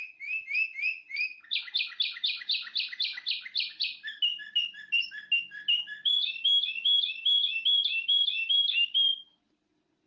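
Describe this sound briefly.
Kutilang emas (black-crested bulbul) singing: fast runs of repeated clear whistled notes in two long bouts.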